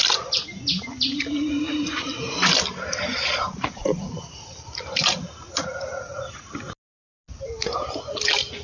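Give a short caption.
Hands mixing and squeezing wet cooked-rice pig mash in a bucket and a big pot.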